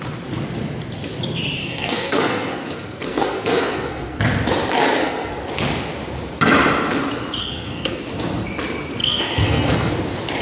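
Squash being played: the ball smacks off the walls and rackets in irregular sharp hits, starting about one and a half seconds in. Short high squeaks of court shoes on the wooden floor come between the hits.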